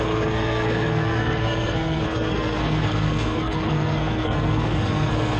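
New Holland TN70 diesel tractor running steadily under load, driving a SaMASZ drum mower whose spinning drums are cutting standing hay.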